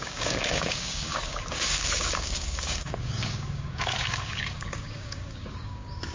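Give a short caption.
Thick curry boiling in a large aluminium pot, with sloshing and bubbling as a metal ladle stirs it.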